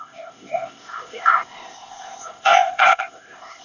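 A dog barking twice in quick succession, two short loud barks about a third of a second apart, a little past the middle, over faint murmuring voices.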